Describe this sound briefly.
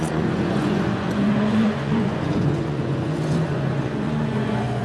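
Several bilcross race cars' engines running together, their pitches rising and falling as they race round the track.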